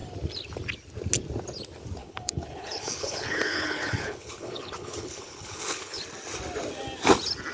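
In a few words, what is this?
sheep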